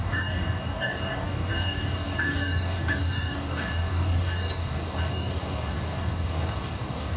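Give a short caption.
Diesel freight locomotives of a Canadian National train approaching, their low engine rumble growing steadily louder, with a grade-crossing bell ringing steadily.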